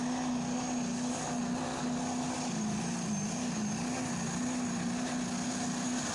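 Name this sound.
diesel truck engine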